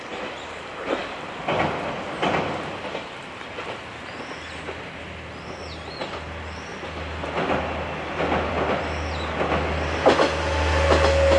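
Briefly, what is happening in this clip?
Diesel train passing on jointed track.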